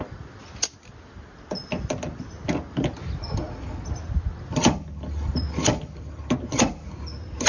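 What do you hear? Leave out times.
Paintless dent repair tapping on a Tesla Model 3's rear quarter panel.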